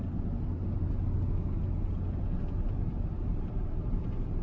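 Steady low rumble of a car driving at road speed, heard from inside the cabin: engine and tyre noise with no breaks or changes.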